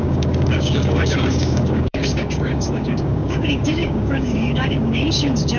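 Talking over the steady low drone of a vehicle on the road; the sound cuts out for an instant about two seconds in.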